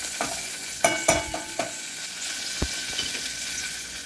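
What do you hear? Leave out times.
Whole spices, cashews and raisins sizzling in hot oil in a rice cooker's metal inner pot, with a spatula stirring and scraping against the pot.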